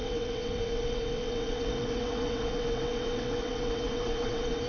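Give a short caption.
Steady electric hum of a vending machine: one constant mid-pitched tone with fainter higher and lower tones over a low hiss.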